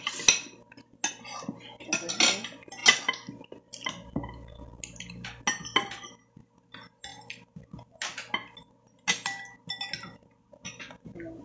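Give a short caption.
Metal spoon and fork clinking and scraping against a plate as rice and chicken adobo are scooped up, in many short irregular taps.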